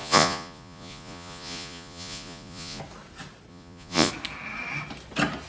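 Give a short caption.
Clicks and knocks of a Tesla charging connector being handled and plugged into a Tesla's charge port.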